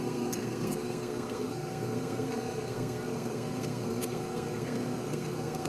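Steady background hiss with a faint constant hum, broken by a few faint short clicks.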